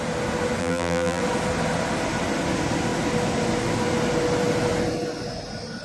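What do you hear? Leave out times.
Adtranz class 220 diesel locomotive passing close by, its engine running with a steady whine over the noise of the train. The sound builds as it comes alongside.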